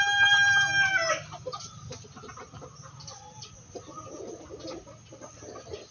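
A native chicken rooster crows once, a single held call of nearly two seconds that rises at the start and drops off at the end. Faint clucks follow.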